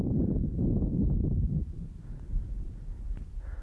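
Wind buffeting the camera microphone in loud, low, irregular gusts that ease off about two seconds in.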